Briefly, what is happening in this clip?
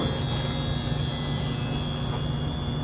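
Mark tree (bar chimes) ringing out, its many small metal rods tinkling high and slowly fading away.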